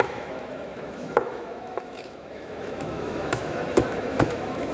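Knife chopping through fish on a wooden cutting board: about five sharp knocks at uneven intervals, three of them close together near the end, over a steady background hubbub.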